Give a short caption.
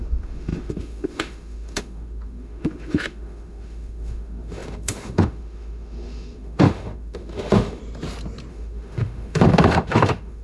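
Food containers being taken from a fridge and handled: a run of sharp clicks and knocks from plastic tubs and lids, with a few stretches of denser clatter.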